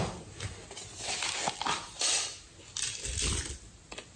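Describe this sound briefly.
Small plastic tubs handled and their snap lids opened.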